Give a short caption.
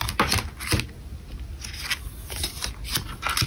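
Tarot cards being flipped and slid over one another on a wooden tabletop.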